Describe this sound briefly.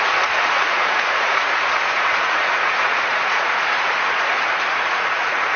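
Large audience applauding.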